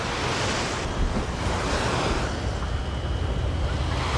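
Steady wind rushing over the microphone, with a heavy low rumble, over small waves washing onto a sandy beach.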